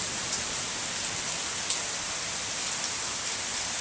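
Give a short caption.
Heavy rain pouring steadily, with a few sharp ticks of drops hitting a nearby surface.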